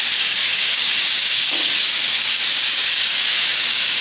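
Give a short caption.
Redfish fillets sizzling steadily in butter on a very hot griddle as they blacken.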